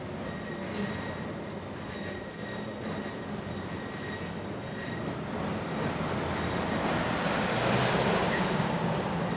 Soundscapes > Urban
A cable car goes by going down a hill in San Francisco, then shortly after another one goes by going up the hill. Also some random traffic.
cable, cable-car, field-recording, outside, rail, street, train, transportation, urban